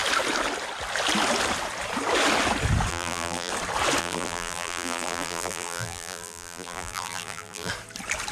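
Shallow river water sloshing and splashing close by, in repeated swells about once a second, loudest around two and a half seconds in and quieter near the end.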